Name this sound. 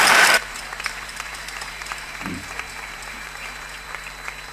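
applause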